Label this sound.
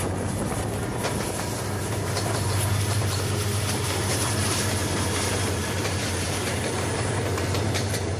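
train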